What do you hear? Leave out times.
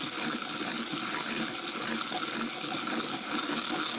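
Electric hand mixer running steadily, its beaters whisking eggs into creamed margarine and sugar in a plastic bowl.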